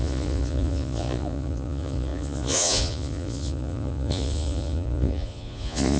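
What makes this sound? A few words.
sneeze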